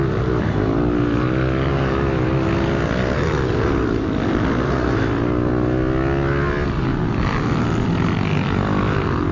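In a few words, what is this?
motorcycle engine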